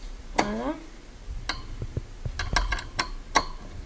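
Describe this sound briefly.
Screwdriver turning out the spring-loaded mounting screws of a stock CPU cooler on a motherboard, the metal tip and screws giving irregular sharp clicks and ticks, about fifteen over the span.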